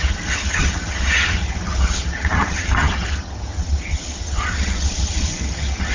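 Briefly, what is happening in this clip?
Handling noises: scattered sharp knocks and scuffs of metal snake tongs on a wooden floor, with rustling movement around them, as a black mamba is worked with the tongs.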